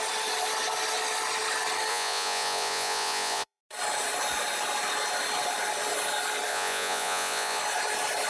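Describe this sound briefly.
Air blower running steadily, forcing air into a charcoal-fired crucible furnace: a constant rushing hiss with a faint motor hum.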